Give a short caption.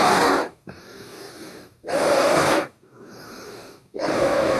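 A latex birthday balloon being blown up by mouth in three long puffs, with quieter breaths drawn in between.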